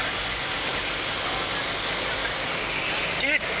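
Steady cabin noise of a car driving: low engine and road rumble under an even hiss of tyres on a rain-wet road.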